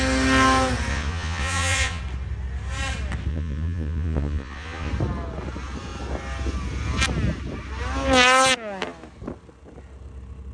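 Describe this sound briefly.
Snowmobile engines revving hard.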